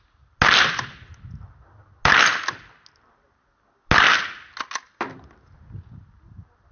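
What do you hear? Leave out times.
A shot-timer beep.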